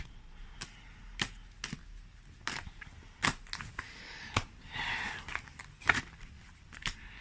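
Tarot cards being gathered up off a cloth: a run of light, irregular clicks and taps as the cards knock together, with a brief rustle of cards sliding about four and a half seconds in.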